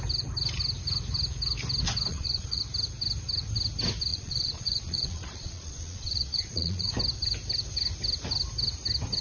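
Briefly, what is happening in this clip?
Crickets chirping faintly.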